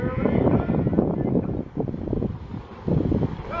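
Mobile starting-gate truck accelerating away, its engine rising in pitch and fading out about half a second in, under steady wind noise on the microphone.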